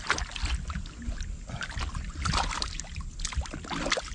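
Hands and catfish slapping and sloshing in shallow muddy water, a string of short, irregular splashes as the fish are grabbed by hand.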